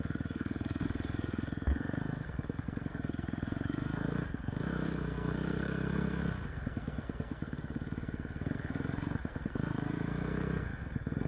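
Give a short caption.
Honda CRF250 four-stroke single-cylinder dirt bike engine running under a rider, picked up by a camera mounted on the bike, its pitch rising and falling with the throttle.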